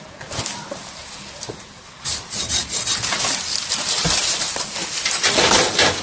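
A small tree, just sawn through, being pushed over and falling into dry brush: its branches and twigs rustle and crackle against the undergrowth, starting about two and a half seconds in and loudest around five and a half seconds in.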